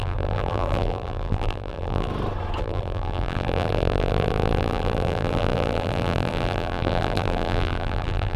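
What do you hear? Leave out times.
Motorcycle running at a steady riding speed: a continuous, loud engine drone that holds steady throughout.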